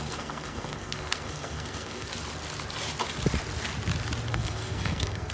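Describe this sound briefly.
Plastic wrapping and disposable plastic gloves crinkling and rustling with many small crackles as hands squeeze and roll a sushi roll tight inside the plastic.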